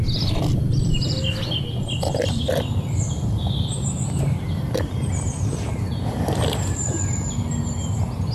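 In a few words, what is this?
cow drinking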